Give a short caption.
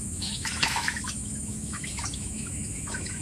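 Hands splashing and sloshing in shallow muddy stream water while grabbing for fish by hand, with many small irregular splashes and drips, over a steady high hiss.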